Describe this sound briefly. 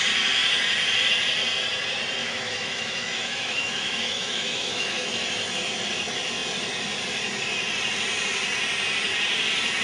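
N scale model passenger train of bilevel cars rolling along the track: a steady, hiss-like whirr of small wheels on rail and motor.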